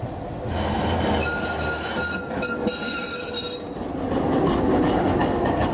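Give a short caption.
GT4 articulated tram passing and pulling away on street track.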